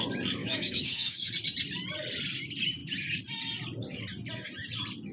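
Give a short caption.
A mixed aviary of cockatiels, ring-necked parakeets and other cage birds chirping and squawking over one another, with quick trills and sweeping calls.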